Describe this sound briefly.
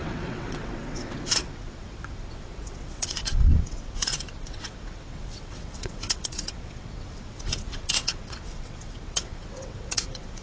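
A 13 mm spanner working on two locked-together nuts to unscrew exhaust manifold studs from a cylinder head: scattered faint metallic clicks and taps.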